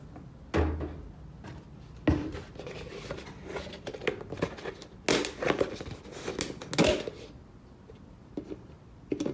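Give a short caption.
Plastic yogurt tub and soda cup being handled and set down on a table: scattered taps, knocks and scrapes of plastic.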